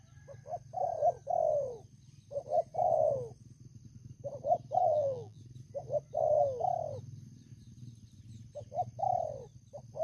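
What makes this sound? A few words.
dove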